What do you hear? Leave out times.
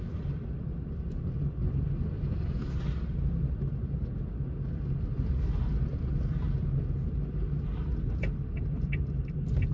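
Car driving along a road: a steady low rumble of engine and tyres with an even hum.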